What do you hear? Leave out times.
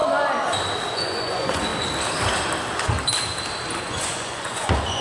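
Table tennis ball being struck and bouncing during a rally: a few sharp, irregularly spaced clicks of the ball off bats and table, over a steady murmur of voices in a large hall.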